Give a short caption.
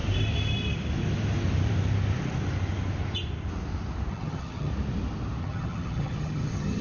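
Road traffic on a city avenue.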